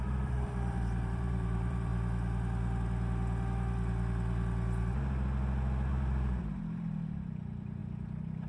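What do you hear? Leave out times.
Kubota D722 three-cylinder diesel of a mini excavator running steadily under load while its hydraulics hold the rear of a pickup truck off the ground.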